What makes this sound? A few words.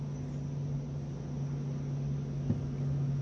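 trolling motor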